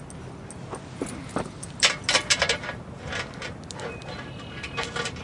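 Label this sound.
dog leash chain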